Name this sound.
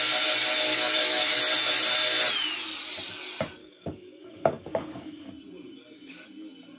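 angle grinder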